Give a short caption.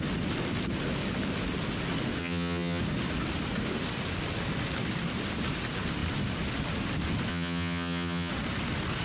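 Steady rain falling in a thunderstorm, with rolling thunder.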